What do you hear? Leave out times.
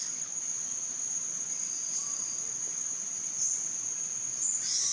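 A steady, high-pitched insect drone.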